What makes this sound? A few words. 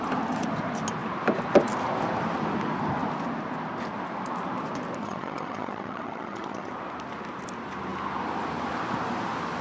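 keys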